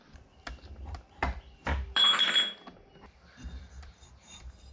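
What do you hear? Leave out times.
MotorGuide trolling motor parts being handled and fitted back together on a wooden workbench: scattered knocks, clicks and rubbing.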